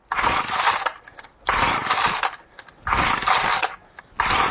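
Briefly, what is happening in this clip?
Cold two-stroke petrol strimmer engine being pull-started on full choke: four tugs of the recoil starter, each a short whirr of the engine turning over without catching. The hard starting is a fault the owner puts down to a blocked carburettor jet.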